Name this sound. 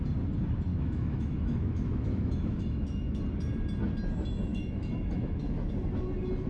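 train whistle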